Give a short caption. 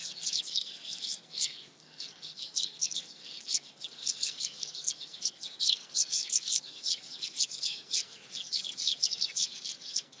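Sparrows chirping: a dense, unbroken chatter of short, high chirps, several overlapping at once, with brief lulls.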